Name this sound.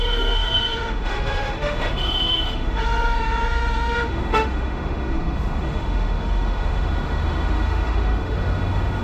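bus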